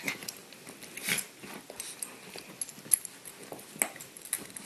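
A husky and a miniature pinscher play-wrestling: jaws snapping and mouthing at each other with irregular clicks and scuffles on the bedding.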